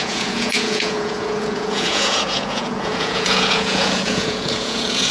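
A felt-tip marker scratching around a metal sea strainer cover laid on gasket board, tracing the outline for a new gasket, with three sharp clicks in the first second as the cover is handled. A steady low hum runs underneath.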